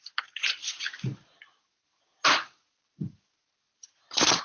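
Sticker packets and paper stickers handled close to the microphone: a string of short crackles and taps, with two brief low thumps.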